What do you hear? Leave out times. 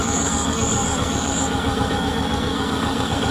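Vehicle engine idling steadily.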